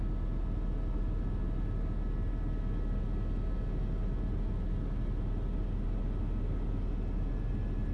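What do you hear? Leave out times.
Helicopter in flight heard from inside the cabin: a loud, steady drone of engine and rotor with a few constant whining tones over it.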